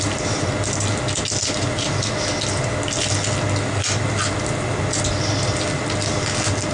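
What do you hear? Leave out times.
A metal spoon scooping the flesh out of a halved orange: wet squishing of the juicy pulp, with scattered short clicks of the spoon against the peel and bowl.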